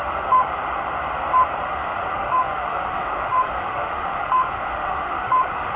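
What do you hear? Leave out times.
RWM Moscow time-signal station received over shortwave on a Sangean ATS-909X2 portable receiver, tuned in upper sideband.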